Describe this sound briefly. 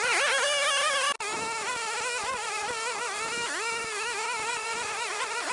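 String trimmer running at high speed while trimming grass along paver edges, its pitch wavering up and down as the throttle and load change.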